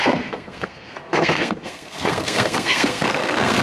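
Plastic snack bags and a large plastic trash bag crinkling and rustling as they are shifted around in a dumpster, in irregular bursts.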